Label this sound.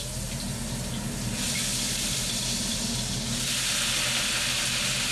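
range hood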